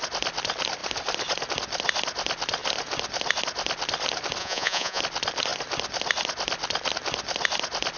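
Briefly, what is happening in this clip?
Bow drill in use: a wooden spindle spun back and forth by a bow, grinding into a birch chaga fungus hearth in steady rhythmic strokes as the friction builds heat toward an ember.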